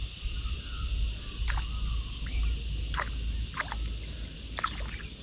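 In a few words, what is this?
water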